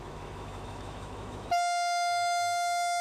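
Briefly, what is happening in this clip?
Alsthom diesel-electric locomotive's engine running with a steady rumble.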